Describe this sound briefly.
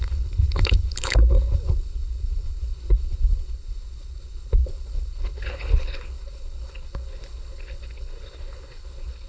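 Underwater sound through a GoPro's waterproof housing: a steady low water rumble with scattered sharp knocks and clicks as the camera is jostled.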